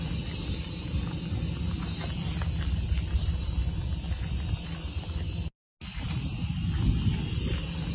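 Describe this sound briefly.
Rattlesnake shaking its tail rattle: a steady, dry buzz, cut off by three short gaps.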